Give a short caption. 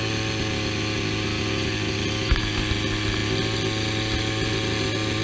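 Steady drone of a small motor running at constant speed.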